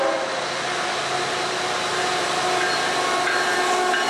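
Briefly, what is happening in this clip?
A train approaching and passing, its rumble growing louder.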